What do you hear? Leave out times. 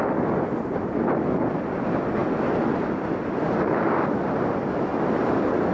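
Steady rush of wind over the camera microphone from the airflow of a fast, low speedflying descent.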